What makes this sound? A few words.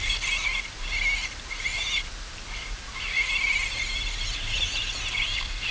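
RC car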